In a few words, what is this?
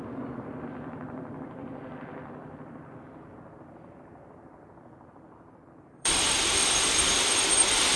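helicopter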